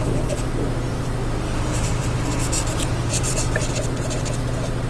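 Felt-tip sketch pen writing on a sheet, its tip scratching in clusters of short strokes as letters are formed, with a steady low hum underneath.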